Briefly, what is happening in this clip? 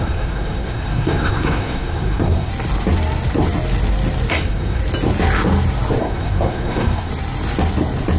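Steel spoon stirring and scraping thick roti curry in a pan on a low flame, with a gentle sizzle underneath; the curry is stirred a little at a time so it doesn't settle and stick to the bottom, and oil is starting to separate as it finishes cooking.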